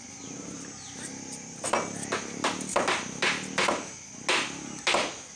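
Heavy knife chopping the skin off a wild yam (kloi) tuber on a wooden plank: a run of about eight sharp knocks starting about one and a half seconds in, roughly two a second.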